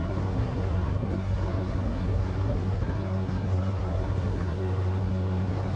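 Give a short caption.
Bass boat's outboard motor running steadily at speed, a low hum with a steady whine above it, under the rush of wind and water.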